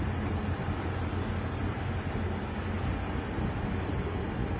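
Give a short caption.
Rubber-tyred gantry crane's machinery running steadily with a low hum while its hoist lifts a container on the spreader.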